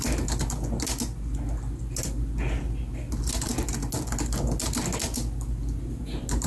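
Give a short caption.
Typing on a laptop keyboard: bursts of rapid key clicks broken by short pauses, over a steady low hum.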